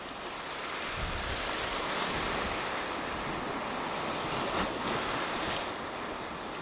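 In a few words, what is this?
ocean waves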